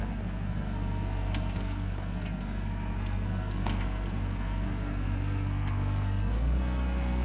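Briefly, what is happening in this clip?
Wacker Neuson 901s skid steer's diesel engine running steadily, heard from inside the operator's cab while the machine drives.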